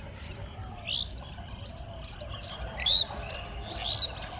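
Birds chirping in short calls, the loudest about three seconds in, with others about one and four seconds in, over a steady high insect drone.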